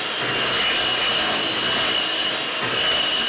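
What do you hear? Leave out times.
Electric mixer running steadily, beating the dry ingredients into the wet coffee-cake batter.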